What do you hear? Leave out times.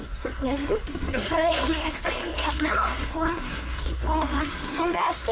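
Soft, indistinct children's voices chattering as they play, the words too faint to make out.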